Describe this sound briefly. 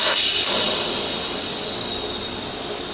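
TIG torch arc tacking stainless steel sanitary tube.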